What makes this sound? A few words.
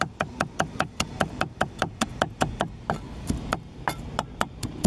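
cleaver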